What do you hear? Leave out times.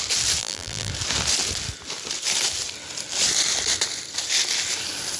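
Footsteps crunching through dry fallen leaves, an uneven run of crisp rustling crunches.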